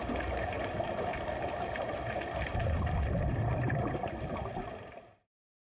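Underwater recording of scuba divers: a muffled rushing and gurgling of exhaled regulator bubbles, with a heavier low rumble from about three seconds in that lasts a second or so. It fades and cuts off to silence just past five seconds.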